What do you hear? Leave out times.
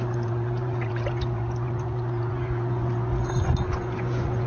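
Water sloshing at a rocky bank over a steady low hum.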